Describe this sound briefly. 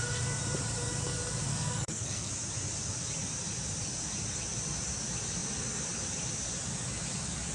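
Steady high-pitched hiss of summer insects, with a faint low rumble underneath.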